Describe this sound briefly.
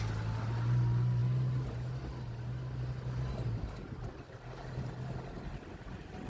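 Motor vehicle engine running under steady road and wind noise.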